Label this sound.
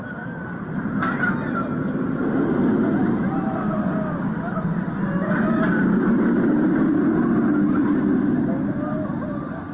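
roller coaster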